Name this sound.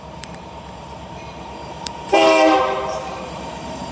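freight train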